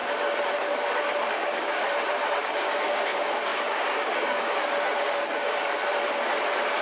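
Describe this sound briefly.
Metre-gauge steam train's coaches running along the track, a steady rushing rumble with a steady tone held throughout.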